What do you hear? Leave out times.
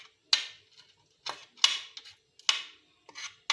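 A steel spoon and a small knife clicking and scraping against a plate in irregular sharp taps while the stones are pushed out of soft boiled apricots.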